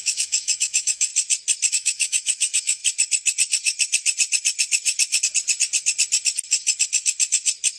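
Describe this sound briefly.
Walang kecek bush cricket (katydid) chirping: a fast, even train of high-pitched pulses.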